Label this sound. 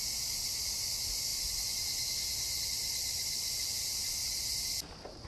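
cow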